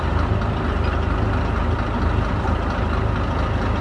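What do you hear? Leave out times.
Punni Tohana 'Grain Cruiser' combine harvester running.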